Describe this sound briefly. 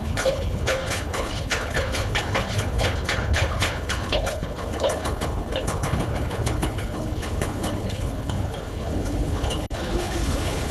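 Metal utensils clicking and scraping on a large flat pan, many quick clinks.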